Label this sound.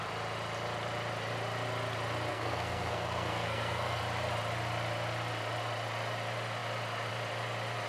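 motorcycle engine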